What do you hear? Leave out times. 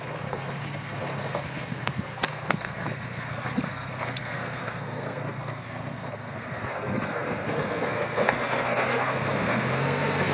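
A lifted 1987 Toyota 4Runner's engine running and changing pitch as the truck drives over dirt and gravel.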